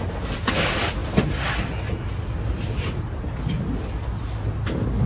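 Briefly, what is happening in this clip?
Steady high-pitched trill of insects.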